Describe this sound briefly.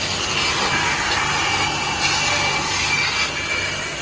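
Handheld electric air blower running steadily, blasting air over a freshly washed engine bay to dry it.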